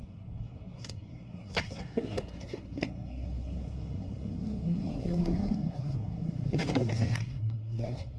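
Paper leaflets and a kraft-paper pouch rustling and crinkling as they are handled, with several sharp crackles. Under it a motor vehicle engine runs, growing louder from about two and a half seconds in and dropping away at the end.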